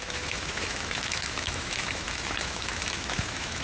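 Light rain: scattered drops ticking irregularly over a faint steady hiss.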